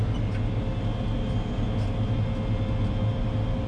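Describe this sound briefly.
Farm machinery engines running steadily during maize harvesting, a deep continuous drone.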